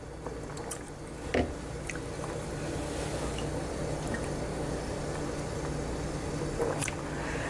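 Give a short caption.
Mugs of Ovaltine being sipped.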